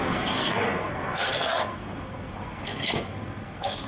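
A nylon spatula sliding under baked buns on a foil-lined baking tray: a few brief, soft scrapes and crinkles of the aluminium foil.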